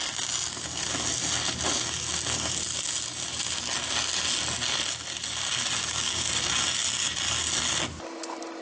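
Stick-welding arc crackling and sizzling steadily as a weld is laid on a hydraulic pump's worn splined input shaft and coupling, cutting off suddenly about eight seconds in when the arc is broken.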